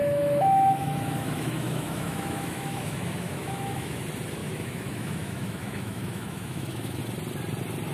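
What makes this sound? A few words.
level crossing alarm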